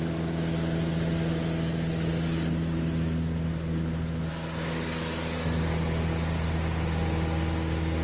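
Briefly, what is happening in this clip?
Cessna light aircraft's piston engine and propeller droning steadily in flight, heard inside the cabin with air rushing past.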